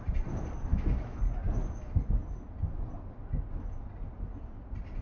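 City bus running, heard from inside the passenger cabin: a steady engine and road rumble with irregular knocks and rattles.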